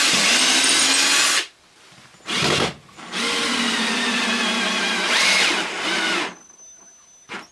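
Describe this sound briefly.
Ryobi cordless drill boring holes into glued-up pine blocks.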